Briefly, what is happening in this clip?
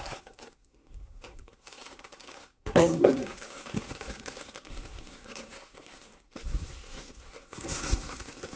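Unpacking noises: polystyrene foam packing rubbing and creaking and a plastic bag crinkling as a heavy machine is worked out of its foam shell, with irregular knocks and bumps.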